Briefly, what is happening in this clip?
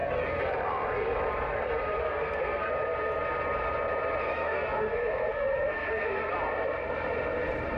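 Garbled voices of other CB operators coming through a CB radio's Uniden external speaker, thin and band-limited.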